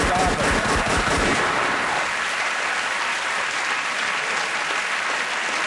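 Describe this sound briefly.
Studio audience applauding.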